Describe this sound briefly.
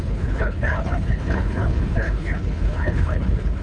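Steady low rumble of a moving passenger train, with wind on the microphone.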